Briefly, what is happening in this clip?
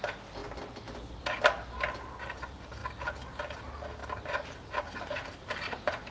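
Irregular small metallic clicks and taps as a new automatic-transmission filter is fitted against the valve body and its bolts are threaded in by hand.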